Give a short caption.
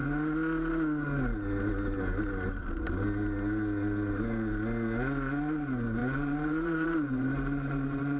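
Enduro dirt bike engine under way on a trail.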